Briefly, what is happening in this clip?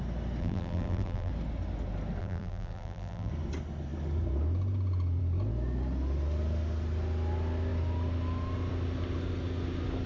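Loud vehicle engine running and accelerating.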